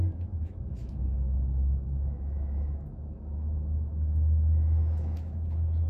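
A low, uneven rumble throughout, with a few faint clicks.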